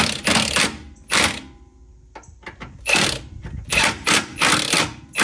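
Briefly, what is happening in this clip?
Hand ratchet clicking in quick back-and-forth strokes while tightening the lower mounting bolt of a front shock absorber. There are about a dozen strokes.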